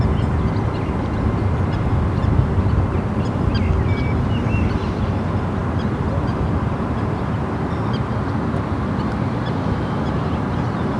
Kruununhaka, Helsinki, Finland - Pier
Morning sleep on pier